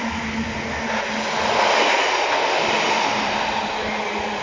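A train running on the line through the station, its rumble swelling to a peak about two seconds in and then easing off, over a steady low hum.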